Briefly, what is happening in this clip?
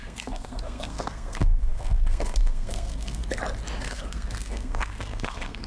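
A dog chewing a crumbly baked treat and licking crumbs off a wooden board, with irregular wet mouth clicks and smacks.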